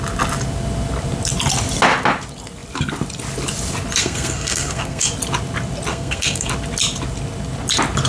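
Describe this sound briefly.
Close-up eating sounds of a man chewing Korean holiday food: wet chewing and lip smacks, with chopsticks clicking on ceramic dishes, over a faint steady hum.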